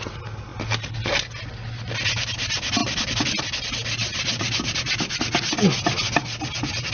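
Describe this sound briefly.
Sandpaper rubbed by hand quickly back and forth along a ball peen hammer's wooden handle, stripping off its varnish.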